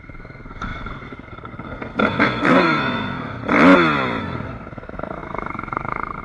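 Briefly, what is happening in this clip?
Suzuki RM-Z450 four-stroke single-cylinder dirt bike engine revving up and down under way.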